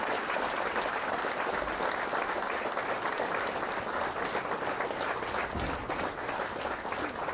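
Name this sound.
audience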